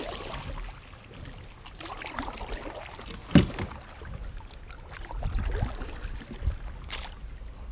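Kayak paddle strokes dipping and splashing in calm river water, with a sharp knock about three and a half seconds in and another near the end.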